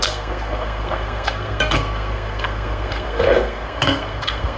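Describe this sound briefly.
Close-up eating sounds: chewing and slurping spoonfuls of noodle soup, with a metal spoon clicking against a glass bowl many times. A steady low hum runs underneath.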